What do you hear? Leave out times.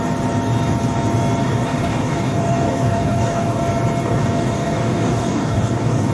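Helicopter engines and rotors running, heard inside the cabin: a steady, loud deep rumble with several steady whining tones over it.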